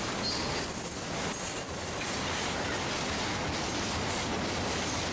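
Double-stack intermodal freight train's well cars rolling past close by: a steady, loud rumble of steel wheels on the rails, with a few faint high wheel squeals in the first half.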